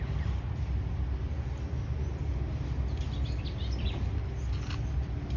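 Outdoor ambience: a steady low rumble with faint bird chirps about two and a half to three and a half seconds in, and a single short click about four and a half seconds in.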